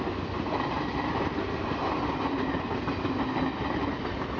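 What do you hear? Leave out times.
Long rake of passenger coaches rolling past at speed: a loud, steady rush of wheels on rail with dense, uneven clatter. In the first moment, a pitched horn blast from the WAP-7 electric locomotive cuts off.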